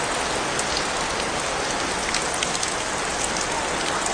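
Steady rain falling, an even hiss with scattered small drop ticks.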